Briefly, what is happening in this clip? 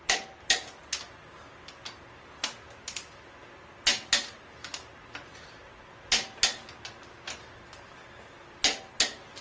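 Click-type torque wrench on cylinder head bolts being taken to the final 80 ft-lb torque setting.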